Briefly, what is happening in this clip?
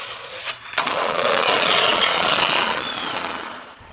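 Skateboard wheels rolling on pavement.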